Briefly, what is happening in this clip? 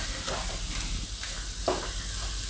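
A spatula stirring and scraping grated fresh turmeric sabzi around a steel kadhai over a light sizzle, with a few louder scrapes. The stirring keeps the turmeric from sticking to the bottom of the pan.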